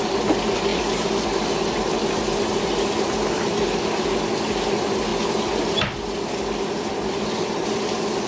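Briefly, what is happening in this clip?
Seafood boil broth boiling in a wok over a gas burner: a steady bubbling hiss.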